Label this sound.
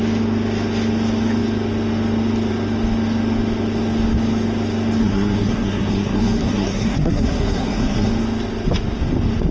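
pressure washer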